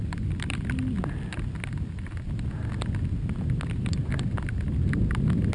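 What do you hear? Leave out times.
Mountain bike being ridden along a rough trail.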